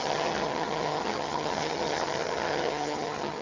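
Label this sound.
steam train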